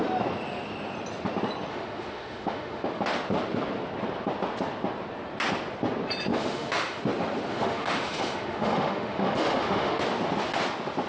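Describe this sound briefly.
New Year's Eve fireworks and firecrackers going off across a city.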